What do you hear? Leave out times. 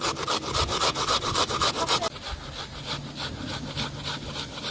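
Onion being grated on a metal box grater.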